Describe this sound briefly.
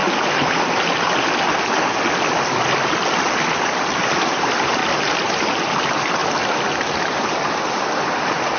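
Shallow creek water rushing and splashing over rock ledges in small cascades: a steady rush of water.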